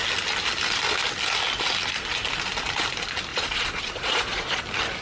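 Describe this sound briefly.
Paper tape and small fishing hooks rustling and crinkling in the hands, a faint run of short crackles and light clicks while the hooks are set into a jig-head mould and taped in place.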